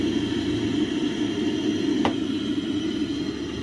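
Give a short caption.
Steady low rumble from a street-food cart: the gas burner under a large kadai of samosas deep-frying in oil.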